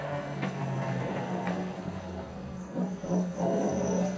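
Opel race car's engine running as it comes by, steady at first, then surging unevenly over the last second or two.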